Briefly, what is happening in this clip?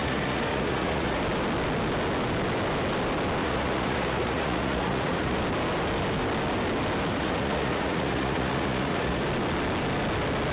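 RC model airplane's small piston engine running hard, heard very loud from a camera mounted right beside it, together with a rush of air.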